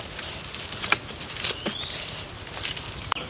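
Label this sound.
tying cord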